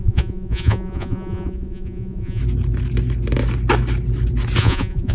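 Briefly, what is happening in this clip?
Stiff paper journaling cards being slid off a stack one at a time and laid down: soft rustles and light taps.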